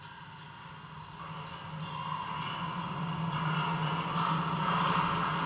Lithuania, Paluse, fence
wired fence in a wind